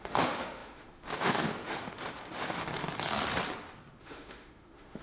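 Plastic sack of caustic soda crinkling as gloved hands grip and open it, in three bursts of rustling.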